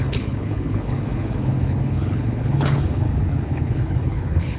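Steady low mechanical hum, like an idling engine or a running machine, with a few light clicks over it.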